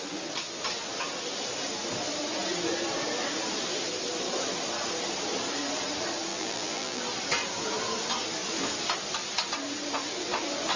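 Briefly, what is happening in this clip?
Noodles and seafood sizzling on a hot flat iron griddle while metal spatulas scrape and clack against the plate.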